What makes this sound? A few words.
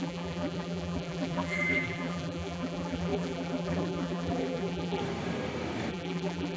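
room noise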